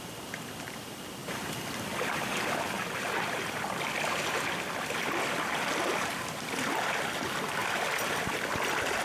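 Irregular splashing in shallow river water as a hooked trout thrashes and is netted by a wading angler. The splashing starts up under one and a half seconds in and comes in uneven surges.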